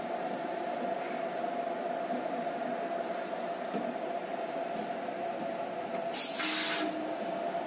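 Steady high whine of equipment in a three-phase electric locomotive's cab, with one short, loud hiss about six seconds in.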